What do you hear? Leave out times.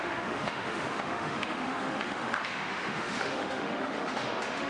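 Ice hockey play on an indoor rink: a steady wash of skate blades scraping the ice, broken by sharp clacks of sticks on the puck.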